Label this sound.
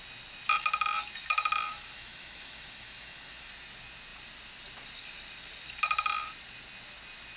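hard drive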